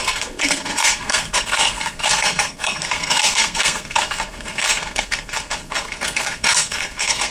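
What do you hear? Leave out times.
Plastic 3x3 puzzle cube being turned quickly by hand: dense, rapid clicking of the layers snapping round.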